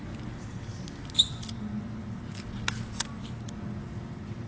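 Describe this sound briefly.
Steady low hum of refrigerated supermarket display cases, with a few sharp light clicks and ticks scattered through.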